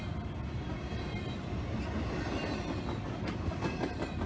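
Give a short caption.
Double-stack intermodal freight train's well cars rolling past: a steady rumble of steel wheels on rail, clickety-clack over the joints, and high-pitched wheel squeal coming and going.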